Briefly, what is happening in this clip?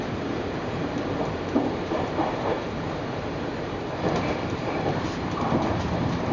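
Electric train running at speed, heard from inside the driver's cab: a steady running rumble with irregular wheel knocks as it crosses points and rail joints.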